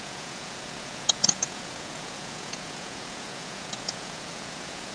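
Computer mouse clicks over near silence: a quick run of about four clicks about one and a half seconds in, a faint one in the middle, and two more near the end.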